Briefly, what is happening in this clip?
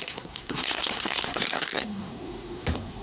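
Plastic ice-cream bar wrappers crinkling and tearing as they are peeled open and handled, in repeated bursts of crackling with short pauses between.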